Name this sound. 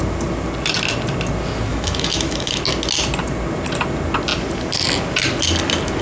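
go stones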